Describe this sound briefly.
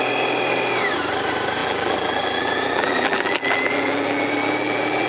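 Motorcycle engine pulling away and accelerating.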